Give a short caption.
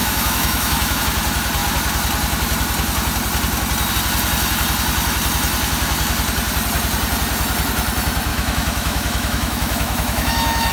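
Band sawmill running steadily as a waru log is fed through the blade, a constant low mechanical hum with a fast even pulse.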